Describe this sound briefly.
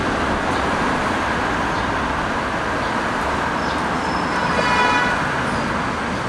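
Steady road traffic from a multi-lane city street, cars and buses passing.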